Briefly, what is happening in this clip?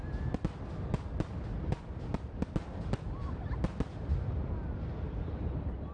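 Starmine fireworks barrage.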